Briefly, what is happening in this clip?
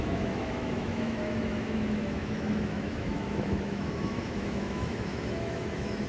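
JR 205 series electric commuter train running alongside the platform and slowing, with a steady rumble of wheels on rail and a faint motor whine that drifts slightly lower.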